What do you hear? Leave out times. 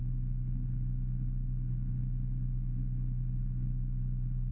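A 150 hp outboard motor running steadily at cruising speed, pushing the boat along on the plane, a constant low hum with no change in pitch or level.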